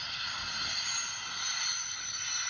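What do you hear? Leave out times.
Su-25 ground-attack jet's twin turbojet engines.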